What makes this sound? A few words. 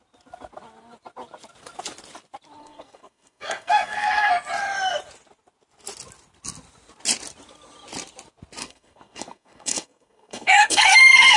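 rooster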